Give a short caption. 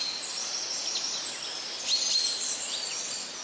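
Small songbirds chirping and twittering continuously, with short quick trills, over steady outdoor background noise.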